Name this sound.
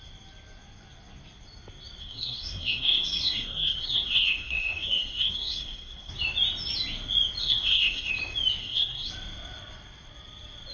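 bird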